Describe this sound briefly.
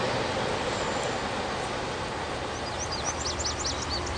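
Freight train cars rolling past on the rails, giving a steady dense rumble.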